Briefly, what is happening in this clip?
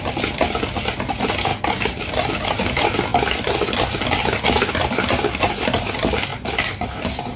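Wire balloon whisk beating puto batter in a mixing bowl: a fast, steady swish and clatter of the wires against the bowl.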